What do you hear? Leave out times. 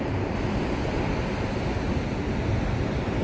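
Steady, unbroken rush of the Lower Düden Waterfall pouring off a sea cliff into the Mediterranean, with surf at its foot.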